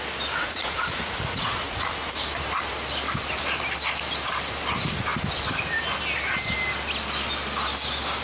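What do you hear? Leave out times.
Outdoor ambience of small birds chirping over and over, with a few sharp clicks and soft thuds.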